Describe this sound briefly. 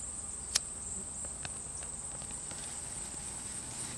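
Insects trilling steadily in the grass in one high, even tone, with light rustling, crackling and a few sharp clicks as dry pine needles are lit and packed into a bee smoker.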